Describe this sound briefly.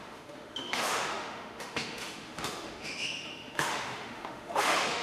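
Badminton rally: repeated sharp racket strikes on the shuttlecock, quick footfalls and lunges on the court floor, and short high squeaks of shoes on the floor.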